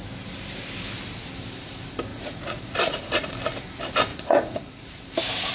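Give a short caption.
Wooden sanding table knocking and clicking as it is set down over pegs on a wooden base.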